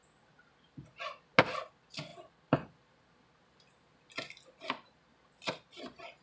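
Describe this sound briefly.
Chef's knife chopping fresh cilantro on a plastic cutting board: irregular knocks of the blade on the board in three runs, with short pauses between them.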